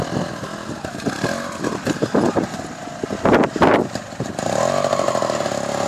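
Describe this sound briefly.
Trials motorcycle engine running and revving in short, irregular throttle blips.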